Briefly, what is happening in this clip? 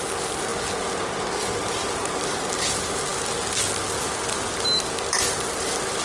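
Shredded chicken and onion stir-frying in a pan, with faint sizzling over a steady faint hum. A wooden spatula scrapes and taps the pan now and then.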